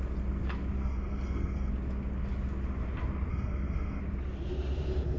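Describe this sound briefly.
Steady low rumble with scattered light clicks and ticks as a baitcasting reel is cranked by hand.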